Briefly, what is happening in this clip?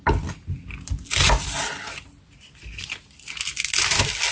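Chef's knife slicing lengthwise through a Korean leek (daepa) on a wooden cutting board.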